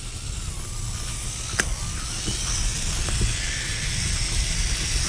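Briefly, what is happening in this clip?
Axial Capra RC rock crawler driving over pine needles and gravel, its electric motor and gears giving a faint whine that rises and falls with the throttle. Scattered ticks and crunches sound over a steady low rumble.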